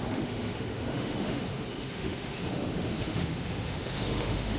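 Automated caster bracket riveting machine running: a steady low mechanical rumble with no clear beat.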